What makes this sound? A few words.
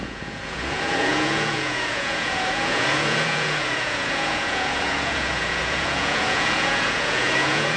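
car exhaust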